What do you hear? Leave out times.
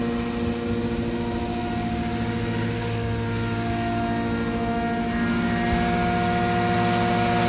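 Beam 450 radio-controlled helicopter flying, its motor and rotor blades whining steadily.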